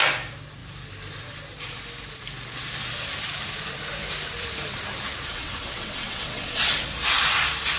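Water in a stainless steel wok starting to sizzle on the stove, a steady hiss that builds from about one and a half seconds in. Two short sharp knocks come just after the start. Near the end a plastic rice paddle scrapes and stirs the wet rice against the wok.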